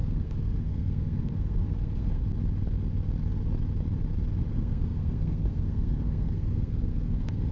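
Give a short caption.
Motorcycle engine running steadily at cruising speed on the road, with wind and road rush on the rider's microphone.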